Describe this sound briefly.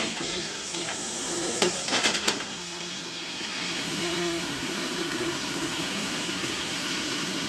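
Halla 130 wheeled excavator running steadily while digging, a continuous engine drone with a held tone. Several sharp knocks come through it.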